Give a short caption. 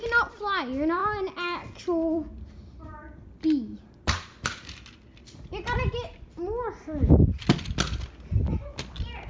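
A child's voice talking and vocalizing indistinctly, with pitch gliding up and down at times, and a few sharp clicks or knocks scattered between.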